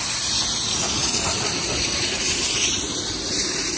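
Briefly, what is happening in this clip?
Two P36 steam locomotives running past close by at speed.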